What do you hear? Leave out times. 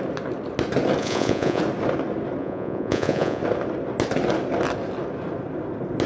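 Fireworks display: a continuous barrage of bangs and crackling, with many shells going off in quick succession and no pause.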